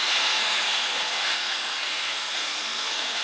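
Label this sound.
shipyard machinery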